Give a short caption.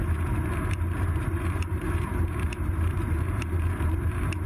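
Steady, loud low rumble of wind and road vibration on a bicycle seat-post-mounted GoPro Hero 2 in its housing as the bike rolls along, with scattered light clicks.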